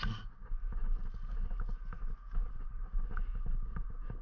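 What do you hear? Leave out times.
Airsoft electric gun firing short full-auto bursts.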